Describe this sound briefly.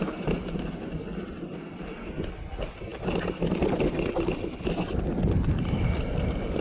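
Mountain bike riding a rough dirt and stone forest trail: tyre rumble with the frame, chain and parts rattling and knocking irregularly over the bumps.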